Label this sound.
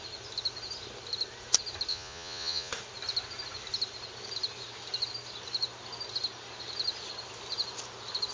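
cricket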